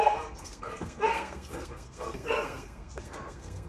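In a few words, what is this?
dog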